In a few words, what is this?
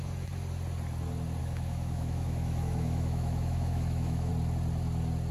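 truck engine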